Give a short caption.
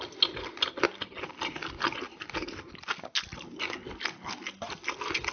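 A person eating black-bean-sauce ramen noodles: wet chewing, smacking and small clicks throughout.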